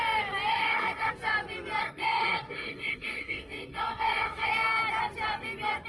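A group of protesters, mostly high women's voices, chanting a slogan together in unison in loud, repeated short phrases.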